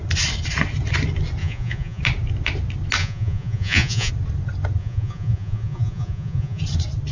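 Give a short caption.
Small vinyl decals being picked off their backing sheet with a weeding tool and pressed onto a glittered tumbler: scattered sharp ticks and brief rustles of the vinyl and sheet, over a faint low hum.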